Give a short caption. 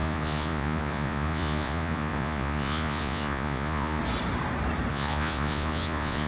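Many short bird chirps scattered over a steady background hiss.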